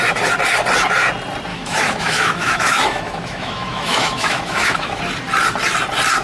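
A large cleaver sawing back and forth through raw pork belly on a wooden chopping board, in four bursts of quick strokes about a second each.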